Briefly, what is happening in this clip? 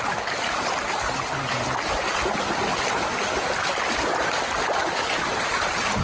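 A shallow hill stream running steadily over its bed, a continuous rush of water, with faint voices in the background at times.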